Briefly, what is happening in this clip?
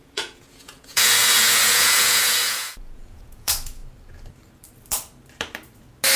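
Quick sharp clicks and crinkles of a thin aluminium soda can being pressed by hand.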